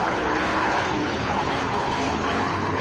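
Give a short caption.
A field of dirt-track modified race cars racing, their engines at full throttle blending into a loud, steady drone, with the pitch rising and falling as cars pass.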